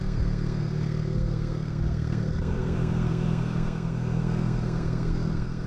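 Honda Winner X 150's single-cylinder engine running at a steady pitch, its note shifting slightly about two and a half seconds in.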